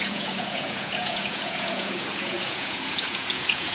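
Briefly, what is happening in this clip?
Water trickling and splashing steadily into a pond, with many small, quick splashes.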